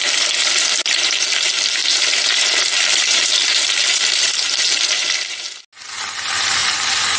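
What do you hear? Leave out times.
Food frying in hot oil: a steady sizzle, broken by three short dropouts where one recording cuts to the next.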